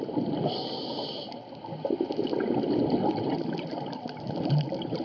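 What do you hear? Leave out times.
Scuba diver's exhaled bubbles bubbling and rumbling past an underwater camera housing in repeated surges.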